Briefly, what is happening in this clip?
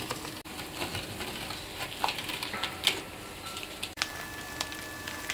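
Masking tape crusted with sprayed cork, and plastic protective sheeting, being peeled off the van's walls and window frames: irregular crackling and tearing clicks.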